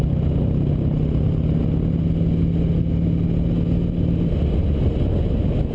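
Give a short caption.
Harley-Davidson V-twin engine running steadily under way at road speed, its note wavering slightly with the throttle, with heavy wind rush on the microphone.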